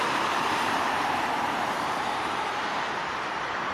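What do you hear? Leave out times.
Boeing 737-800's CFM56-7B jet engines running at low taxi power, a steady rushing noise without a clear whine as the airliner taxis onto the runway.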